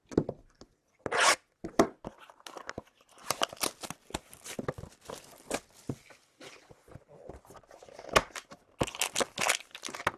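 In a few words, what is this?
card pack wrapper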